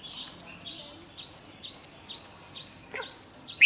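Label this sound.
bulbul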